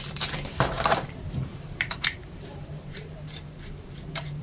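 Thin plastic bag crinkling as a walkie-talkie antenna is pulled out of it, then faint clicks and scrapes as the antenna is screwed onto the radio.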